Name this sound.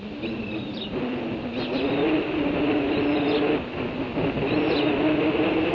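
vehicle engine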